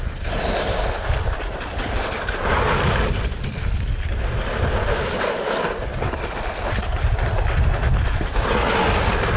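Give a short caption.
Snowskate deck sliding and carving over packed, tracked-up snow: a rough scraping hiss that swells and fades with each turn, over a steady low rumble.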